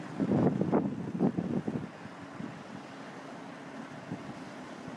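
Semi-truck engine idling with a steady low hum while the end dump trailer's box is tipped up. A brief cluster of irregular knocks and rattles comes about half a second in and lasts about a second and a half; it is the loudest thing heard.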